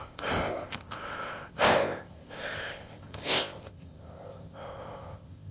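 A person breathing hard: five or six heavy breaths about a second apart, stopping about three and a half seconds in, with a few faint clicks among them.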